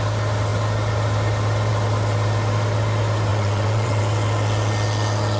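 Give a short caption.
Case IH Module Express 635 cotton picker running steadily while picking, a constant low engine-and-machinery drone.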